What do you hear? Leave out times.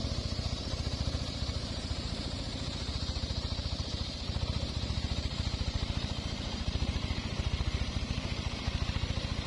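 Engine-driven homemade circular saw bench running steadily as its spinning blade rips a log lengthwise into planks: a constant engine drone under the blade's high cutting whine.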